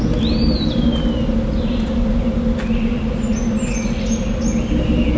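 Birds chirping over a low, steady drone: one chirp slides up and then down about half a second in, and a few higher chirps follow around the middle.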